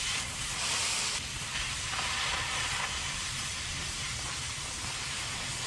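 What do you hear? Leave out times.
Oxy-fuel cutting torch cutting through steel plate.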